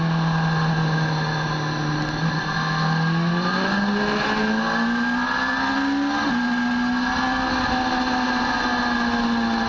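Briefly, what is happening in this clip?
Sport motorcycle's engine at speed under hard acceleration.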